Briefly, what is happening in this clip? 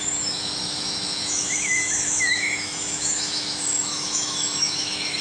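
Small birds chirping and trilling in the background, with short rising and falling calls and quick rattling trills, over a steady low hum.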